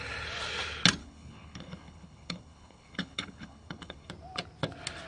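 Scattered light clicks and taps of a PC power supply's metal casing, board and wiring being handled, with a brief rustle at the start and one sharper click about a second in.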